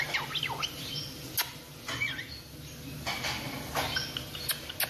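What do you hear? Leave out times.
Red-lored amazon parrot making sharp clicks and short, soft chattering sounds.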